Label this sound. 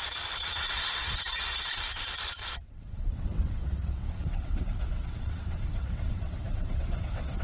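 steam engine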